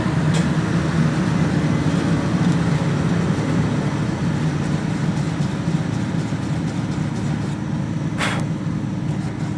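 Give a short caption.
Steady hum of a workshop dust extractor running.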